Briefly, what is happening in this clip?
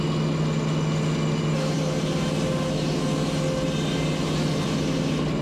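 Circular sawmill running: the big head-saw blade spinning and the mill's power unit humming steadily at one constant pitch.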